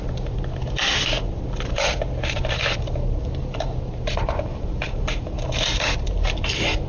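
Stiff single-core wires rustling, scraping and clicking against the wall back box as they are bent and pushed into it by hand, in short irregular bursts. A steady low hum runs underneath.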